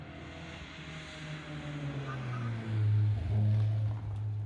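Classic Ford Escort Mk2 rally car driving past at speed. Its engine note grows louder as it approaches and is loudest as it passes, about three seconds in, with a short break in the note partway through the pass.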